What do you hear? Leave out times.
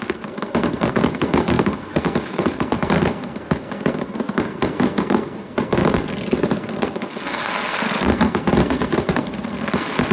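Consumer-grade 1.4G fireworks cakes firing a continuous barrage.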